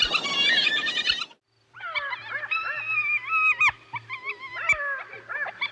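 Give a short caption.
Hyena calls.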